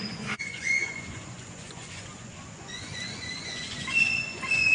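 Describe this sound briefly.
Birds singing and calling: thin whistled notes and quick glides.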